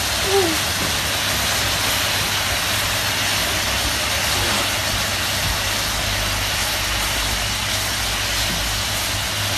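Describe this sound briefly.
Marinated beef steak sizzling in soy-sauce marinade, with no oil, in a stainless steel pan: a steady hiss.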